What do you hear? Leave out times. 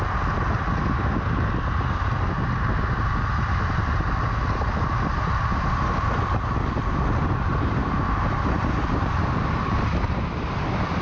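Drift trike rolling fast down an asphalt road: a steady whirring rush of wheels on the road surface with heavy wind rumble on the microphone.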